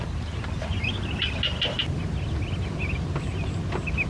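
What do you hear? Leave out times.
Muscovy ducklings peeping over and over in short high chirps as the flock feeds, over a steady low hum.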